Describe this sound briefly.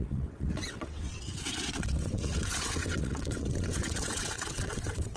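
Wet rice poured from an enamel bowl into a large pot of steaming water.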